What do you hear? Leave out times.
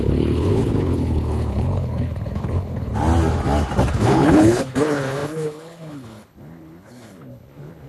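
Hard enduro dirt bikes climbing a steep, muddy wooded slope. Their engines rev hard and drop off again and again as the riders work the throttle for grip, with the pitch rising and falling all through. Several bikes pass in turn.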